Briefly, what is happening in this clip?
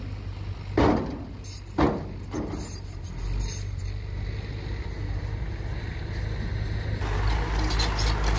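Loaded dump truck's diesel engine running loud as the hydraulic hoist tips the bed.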